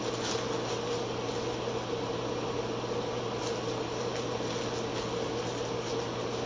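Small plastic bags of diamond-painting drills crinkling and rustling off and on as they are spread out by hand, over a steady low hum.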